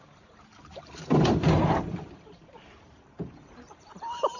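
Canoe shooting through fast water under a bridge: a loud rushing noise of under a second about a second in, then short, high cries from the people aboard near the end.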